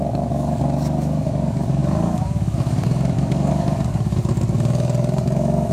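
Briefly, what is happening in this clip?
ATV engine running steadily.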